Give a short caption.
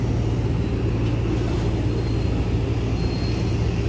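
Steady low drone of a ship's engine running while the vessel is unmooring.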